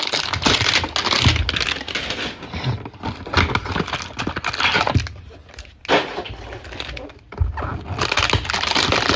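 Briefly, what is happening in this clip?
Cardboard hanger boxes and packs of trading cards being handled and torn open.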